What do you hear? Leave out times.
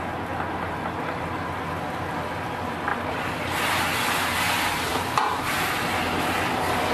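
Chilli sauce sizzling in a hot iron wok as a metal ladle stirs it, over a steady low rumble.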